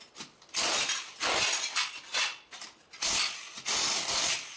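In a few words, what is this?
demolition hammer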